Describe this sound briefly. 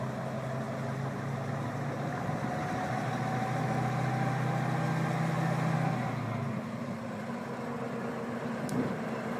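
1957 Gmeinder four-wheel diesel-hydraulic shunting locomotive (ex-DB class 323), its exhaust system newly refitted, running on test.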